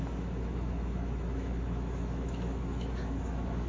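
Window air conditioner running with a steady hum, with a few faint light ticks in the second half.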